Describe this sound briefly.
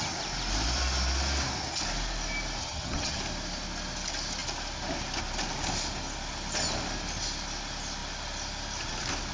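GMC Heil Rapid Rail side-loading garbage truck driving uphill, its engine pulling in a long rise and fall of pitch.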